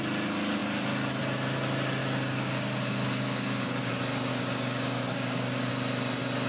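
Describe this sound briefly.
Yamaha VMax Gen II's V4 engine running steadily on a dynamometer under cruise control. Its note changes a few times as the throttle opens by itself to hold the same speed against rising dyno load.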